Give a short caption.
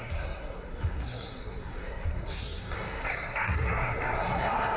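A basketball bouncing on a wooden sports-hall floor during play, as irregular dull thumps, with voices from around the court.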